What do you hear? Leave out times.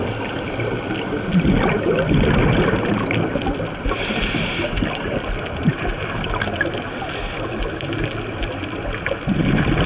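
Scuba diver breathing through a regulator underwater: a short hiss on each inhale and a gurgling rush of bubbles on each exhale.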